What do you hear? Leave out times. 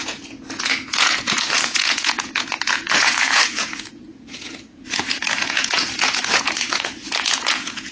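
Small printed plastic toy packet being torn open and crinkled in the hands.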